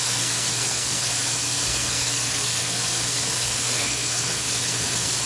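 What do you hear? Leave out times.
Battered chicken wings deep-frying in hot oil in a pan: a steady sizzle.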